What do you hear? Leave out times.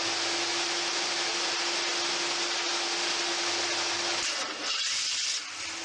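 Supercharged Studebaker V8 running on its first cold start after repairs, a steady loud mechanical rush with a faint whine.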